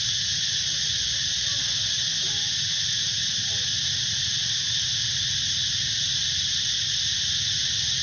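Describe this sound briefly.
Steady, high-pitched chorus of insects droning without pause over a faint low hum.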